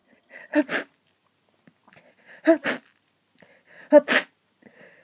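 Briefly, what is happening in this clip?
A person's hay-fever sneezing fit.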